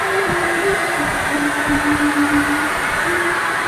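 TOTAL handheld electric paint spray gun's blower motor running with a steady rush of air and a whine whose pitch drops shortly after the start and shifts a couple more times while it sprays.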